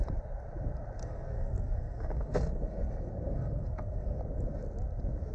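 Wind rumbling on a body-worn action camera's microphone while the wearer walks through dry grass, with scattered short clicks and one sharper crack about two and a half seconds in.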